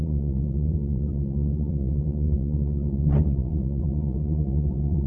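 Steady low rumble of a moving coach bus heard from inside the passenger cabin: engine and road noise. A brief faint tick about three seconds in.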